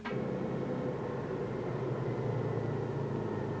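Car engine running steadily while driving, heard from inside a Volkswagen Beetle; it comes in a moment after the start.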